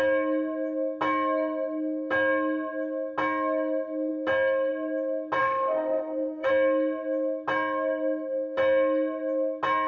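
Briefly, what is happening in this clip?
A swinging church bell, one of the 1922 KID Jesenice cast-steel bells, rung by its electric swing motor.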